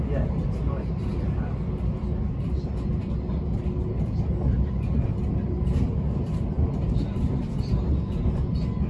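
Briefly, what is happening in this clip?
Inside the passenger coach of a British Rail Class 387 Electrostar electric multiple unit running at speed: a steady low rumble from the wheels on the rails, with a faint steady hum over it.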